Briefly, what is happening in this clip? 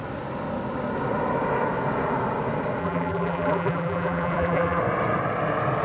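Jet aircraft passing low overhead.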